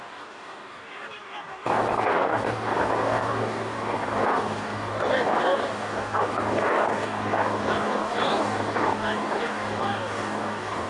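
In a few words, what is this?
boat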